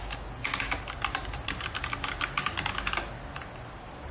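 Typing on a computer keyboard: a quick run of keystrokes lasting a few seconds, then a few scattered key presses.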